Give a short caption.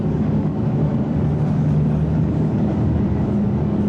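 Scania N113DRB double-decker bus in motion, its rear-mounted diesel engine running over a steady rumble. The engine note shifts up and down in pitch as the bus changes speed.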